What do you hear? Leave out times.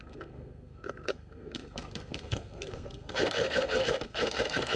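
Airsoft guns firing: scattered single shots and short strings of rapid clicks.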